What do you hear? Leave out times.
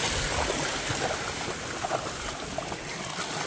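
Rainwater running and trickling down a rocky trail, with occasional splashing footsteps through it.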